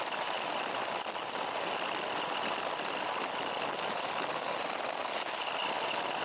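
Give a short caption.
Onboard sound of a WLToys 144001 1/14-scale electric RC buggy driven hard over loose dirt: a dense buzz of motor and drivetrain whine, chassis rattle and tyres on dirt.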